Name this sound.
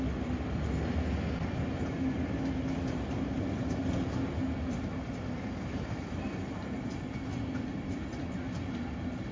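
passenger train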